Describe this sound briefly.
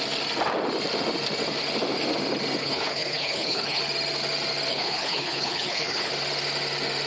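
Compact tractor engine running steadily under load while its PTO-driven rotary tiller cum ridger churns through soil, with a steady high whine over the engine.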